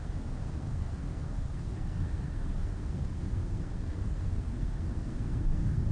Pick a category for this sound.
Soundscapes > Nature